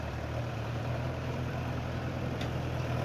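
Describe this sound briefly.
JCB 3DX backhoe loader's diesel engine running steadily under load.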